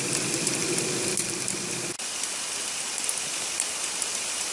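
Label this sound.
owl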